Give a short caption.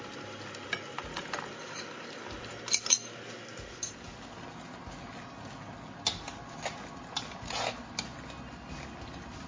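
Crabs simmering and bubbling in coconut milk in a stainless steel pan, with a metal spoon clinking and scraping against the pan as the crabs are turned and squash and green beans are added and stirred in. The clinks come irregularly.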